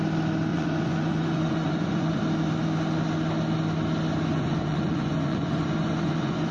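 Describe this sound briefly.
Komatsu PC350 LC excavator's diesel engine running steadily at a constant pitch as the machine tracks down off a low-bed trailer.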